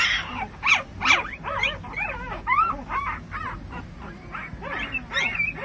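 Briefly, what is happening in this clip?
Thirteen-day-old mastador puppies crying.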